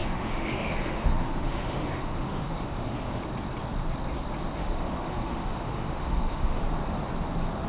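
Woodland ambience: a steady high-pitched insect drone over low rumbling noise, with a faint chirp about a second in.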